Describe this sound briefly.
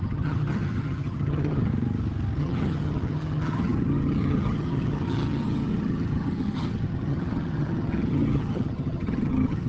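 Honda CRF dirt bike's single-cylinder four-stroke engine running at low speed, its revs rising and falling as it works over rough dirt ground.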